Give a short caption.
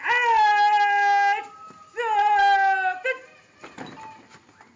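A single loud voice shouting two long drawn-out calls.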